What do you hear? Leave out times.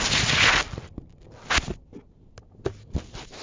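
Cardboard box being handled and opened by hand: scattered clicks, scrapes and rustling of the cardboard flaps.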